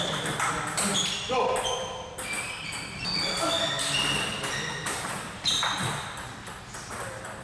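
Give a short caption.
Table tennis rallies in a large hall: the plastic ball clicking and pinging off bats and table in quick runs, with short pauses between points.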